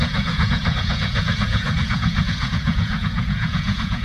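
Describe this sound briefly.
Steam locomotive hauling a passenger train past, working hard under steam, with the running of the train on the rails.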